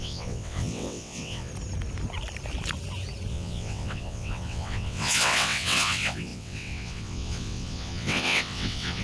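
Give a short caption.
Freshly caught rohu fish flapping in shallow water.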